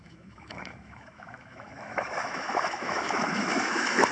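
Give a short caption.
A dog splashing through water as it swims in and wades out onto the shore.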